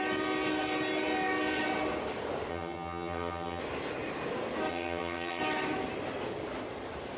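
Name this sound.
train horn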